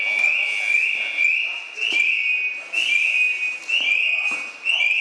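A firefighter's breathing-apparatus (SCBA) alarm sounding continuously: a high whistling tone that steps up in pitch and back, pulsing about once a second.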